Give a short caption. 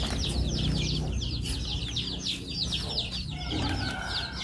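Chickens clucking now and then over a steady, fast, high-pitched chirping.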